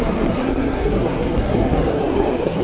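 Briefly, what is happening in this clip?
Ocean waves crashing and washing along the shore, driven by a strong wind, with wind rumbling on the microphone. The surf swells and eases gently throughout.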